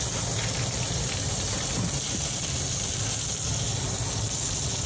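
Steady sizzling hiss from an open charcoal kamado grill as the brisket smokes in its foil boat of juice, with a few faint crackles over a low steady hum.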